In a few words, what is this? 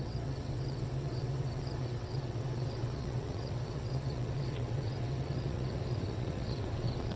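insects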